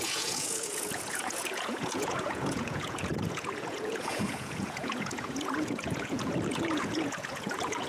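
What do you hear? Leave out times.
Wind gusting on the microphone over small waves lapping and splashing against a rocky lakeshore, with irregular little splashes and clicks.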